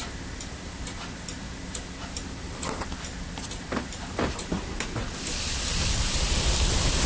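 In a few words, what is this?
ticking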